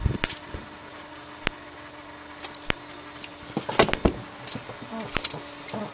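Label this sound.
clicks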